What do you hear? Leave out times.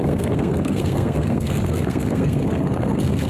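Wind noise on the microphone of a moving bicycle, with the tyres rolling over a gravel and dirt trail: a steady rumble with many small clicks.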